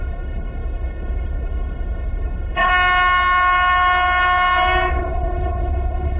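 A train horn sounds one steady, sustained blast of about two seconds, starting suddenly about two and a half seconds in, from a train not yet in sight; it then drops off sharply and lingers faintly to the end.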